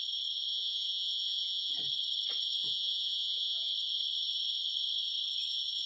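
Loud, steady, high-pitched drone of a tropical forest insect chorus, with a few faint knocks near the middle.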